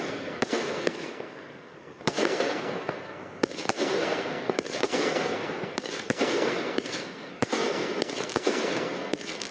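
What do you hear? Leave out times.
Gaoo DM42-01 'Speed of Sound' 42-shot, 25 mm fireworks cake firing.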